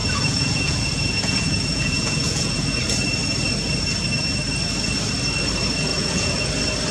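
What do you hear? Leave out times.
Steady forest background: an even, high-pitched insect drone over a low rumble.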